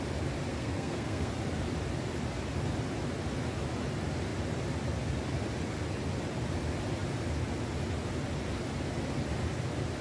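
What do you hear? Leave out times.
Steady noise of a trout river's flowing water.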